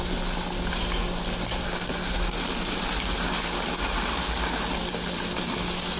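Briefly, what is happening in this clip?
A sponge loaded with Pinalen cleaner and Comet scouring powder being squeezed and kneaded by hand.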